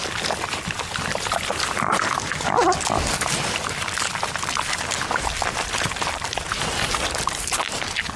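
Macaque giving two short calls about one and a half and two and a half seconds in, over small clicks and rustles.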